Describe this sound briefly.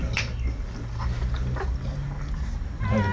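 Newborn American Staffordshire Terrier puppies squealing at the teats.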